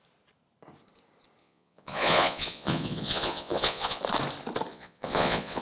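Clear plastic shrink wrap being torn and crumpled off a stack of sealed trading-card hobby boxes. It crackles loudly from about two seconds in, with a short break near the middle.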